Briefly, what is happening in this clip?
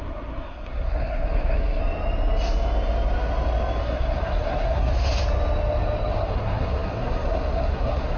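A Class 66 diesel locomotive approaching slowly, its two-stroke EMD V12 engine giving a steady low rumble with a whine that slowly falls in pitch.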